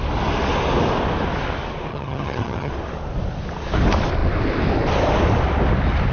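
Sea waves washing against shore rocks, with wind buffeting the microphone. The surf swells louder about four seconds in.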